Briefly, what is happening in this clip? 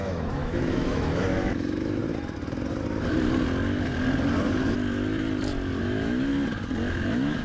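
KTM enduro motorcycle engine revving up and down while the bike is ridden over a rough, rocky trail, its pitch rising and falling again and again.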